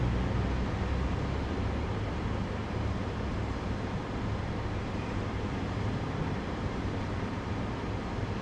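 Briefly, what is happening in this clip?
Street traffic with a steady low rumble.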